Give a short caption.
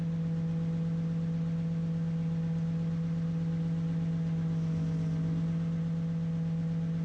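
The engine of a backhoe used as a crane runs steadily at a constant speed.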